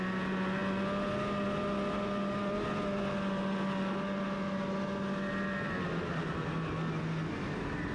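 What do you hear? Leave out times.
Snowmobile engine running under throttle with a steady, droning note. The pitch dips and recovers a few times as the throttle changes.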